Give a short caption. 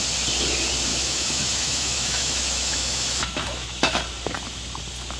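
Gray wolves licking and chewing ice cream from a cup on the ground: scattered small wet clicks, crackles and paw steps.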